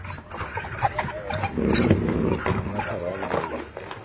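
Wild animals calling at a kill: a run of short, pitched yelps and squeals that bend up and down in pitch, loudest about halfway through and fading near the end.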